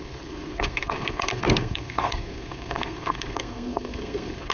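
A sheet of cardstock being handled and folded in half by hand: a run of sharp crackles and taps, thickest in the first couple of seconds, then a few scattered ones.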